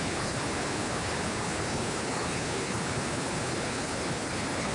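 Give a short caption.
Heavy downpour: rain pouring steadily onto a flooded road, an even, unbroken hiss.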